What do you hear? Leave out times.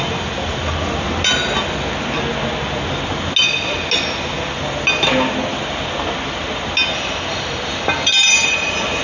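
Steel spanner clinking against the nut and gear housing of a tractor's rear axle as it is worked and repositioned.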